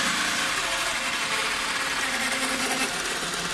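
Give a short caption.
Post bed roller feed sewing machine running steadily as it stitches leather.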